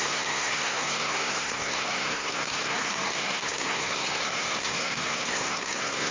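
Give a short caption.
Heavy rain pouring onto wet concrete paving and puddles.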